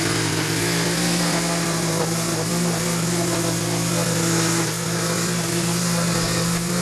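Stihl string trimmer's small petrol engine running steadily, its spinning line cutting a vertical edge along the grass border.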